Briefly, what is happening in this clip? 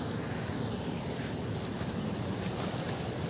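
Fast mountain river rushing over rocks: a steady, even roar of water.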